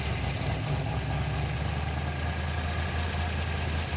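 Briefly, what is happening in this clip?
Hot start of a Pontiac Trans Am's LS1 V8 with a new MSD DynaForce starter.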